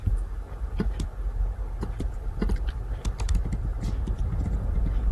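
Scattered, irregular clicks of a computer keyboard and mouse while objects are dragged in a drawing program, over a faint low steady hum.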